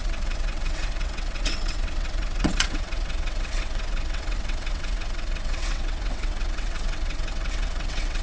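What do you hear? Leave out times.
Light diesel dump truck engine running with a steady clatter.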